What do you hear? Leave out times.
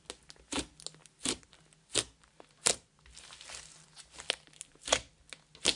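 Clear slime mixed with makeup and glitter being kneaded, folded and stretched by hand, giving off a quick, irregular run of sticky pops and crackles.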